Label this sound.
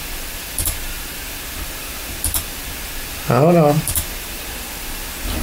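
mouse click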